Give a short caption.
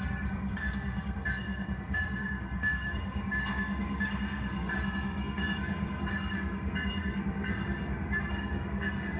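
GE C44-9W diesel locomotive with its 16-cylinder engine running as it rolls slowly past at close range, a steady rumble that grows louder as it draws alongside.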